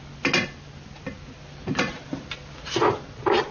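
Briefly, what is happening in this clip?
Scattered clicks and knocks of hands and metal parts working on a cast-iron engine flywheel as it is turned and checked by hand.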